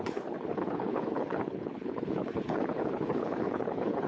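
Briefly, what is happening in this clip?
A Mallory Eco TS 30 cm, 42 W desk fan is switched on with a click of its knob and spins up with a soft, gradually rising whoosh.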